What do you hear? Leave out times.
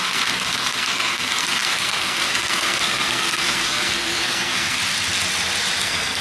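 N gauge model trains running along the layout's track close to the camera: a steady rushing of the small metal wheels on the rails and the locomotive motors. It grows louder as a train draws near.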